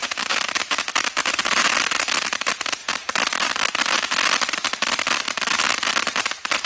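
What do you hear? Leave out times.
Military tank fountain firework going off.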